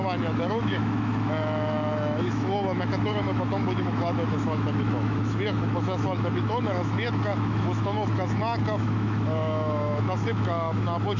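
A man talking over a steady low engine drone that runs unchanged underneath his speech.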